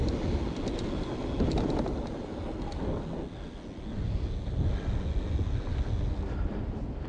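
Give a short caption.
Fat bike rolling along a forest trail: tyres rumbling over the ground and wind on the microphone.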